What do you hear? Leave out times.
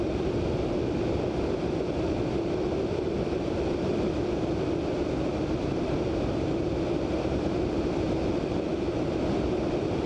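VL Viima II biplane in cruise flight, heard from a wingtip-mounted camera: the steady drone of its Siemens-Halske Sh 14A seven-cylinder radial engine and propeller under the rush of slipstream wind.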